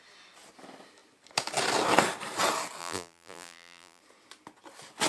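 Cardboard shipping parcel being handled and opened. About one and a half seconds in there is a stretch of rustling and tearing of the packaging lasting over a second, then a few short clicks and taps near the end.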